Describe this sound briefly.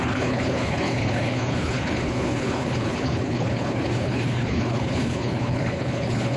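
Steady low machine hum of indoor appliances, with a faint steady higher tone over it.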